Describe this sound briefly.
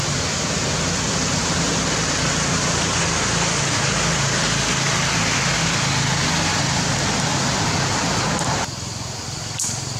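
Steady outdoor background noise, a low rumble under an even hiss like distant road traffic.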